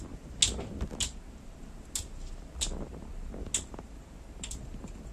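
Sun conure making faint, sharp clicking sounds, about nine irregularly spaced clicks.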